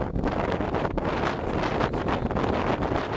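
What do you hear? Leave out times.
Wind blowing across the microphone: a loud, steady rushing rumble that rises and falls in small gusts.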